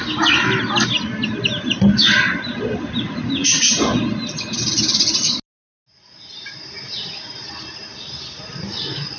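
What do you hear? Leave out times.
Birds chirping in the background over a low steady hum.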